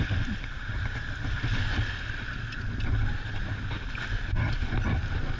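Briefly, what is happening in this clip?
Muffled wind rumble and small waves lapping on a sandy shore, mixed with handling knocks and rustling close to the camera.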